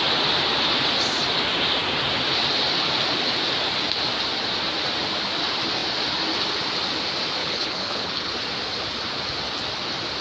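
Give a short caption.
Heavy rain falling steadily, heard from under a corrugated metal roof.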